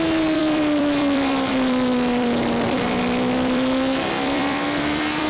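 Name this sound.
race car engine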